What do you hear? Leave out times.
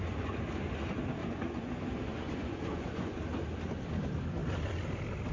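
Diesel-electric locomotive GE No. 4050 hauling a container freight train.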